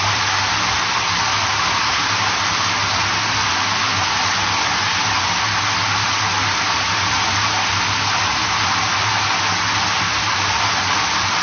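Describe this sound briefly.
Shower head spraying water into a whirlpool bathtub as it fills, the stream splashing on the tub wall and into the pooled water: a steady, even hiss of falling water.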